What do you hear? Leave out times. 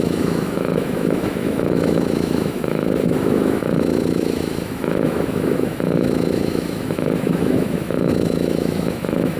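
Ginger cat purring steadily.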